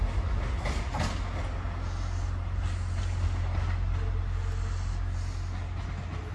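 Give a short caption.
Class 175 diesel multiple unit moving away, its low diesel rumble slowly fading.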